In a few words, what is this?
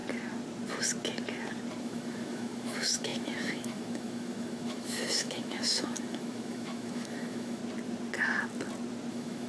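whisper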